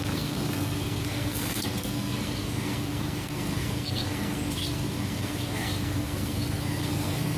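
A steady low mechanical hum with short bird chirps scattered over it, and a few light scrapes and rustles from gloved hands digging through loose soil.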